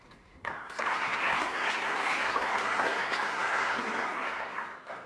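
Audience applauding: the clapping starts about a second in, runs loud and even, then fades and cuts off abruptly near the end.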